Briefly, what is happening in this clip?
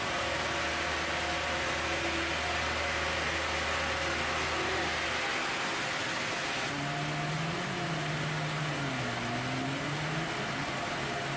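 LBL Brenta CD horizontal band sawmill working.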